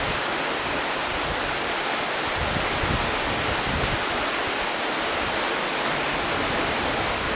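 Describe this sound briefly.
Steady rush of a flowing river, with wind buffeting the microphone in irregular low rumbles.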